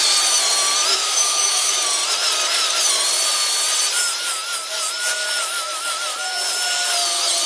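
Angle grinder with a woven-fibre Scotch-Brite flap disc running against the steel face of an anvil, giving it a finishing pass. Its motor whine wavers up and down in pitch over a steady grinding hiss.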